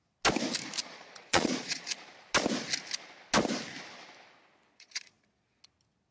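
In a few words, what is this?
shotgun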